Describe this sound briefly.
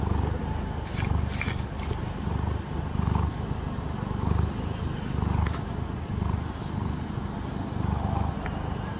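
Calico cat purring steadily at close range, the low purr swelling and easing with each breath.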